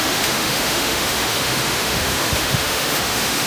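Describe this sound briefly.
Steady, even hiss from a steaming, boiling geothermal hot-spring pool under wind.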